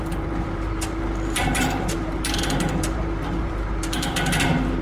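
A ratchet clicking in short runs of rapid clicks, about three times, as it is worked on the steel bridge deck being set in place. Under it runs a steady hum.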